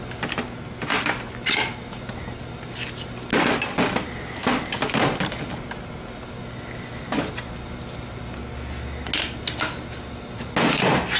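Scattered light clicks and knocks, a dozen or so at uneven intervals, of small metal alternator parts and tools being handled and set down on a workbench during reassembly.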